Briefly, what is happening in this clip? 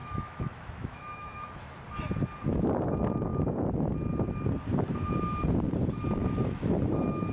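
A hi-rail truck's reversing alarm beeping steadily at a single pitch, over the truck's engine and gusts of wind buffeting the microphone.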